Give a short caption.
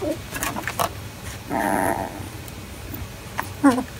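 Two-week-old Llewellin setter puppies whimpering.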